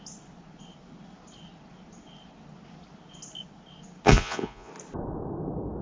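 A pellet air rifle fires a single shot about four seconds in, a sharp crack. Before it, small birds chirp in short repeated notes, and after it comes rustling handling noise with a few knocks.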